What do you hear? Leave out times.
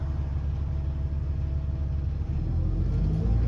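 A double-decker bus's diesel engine running under way, heard from inside the passenger saloon, with a steady drone.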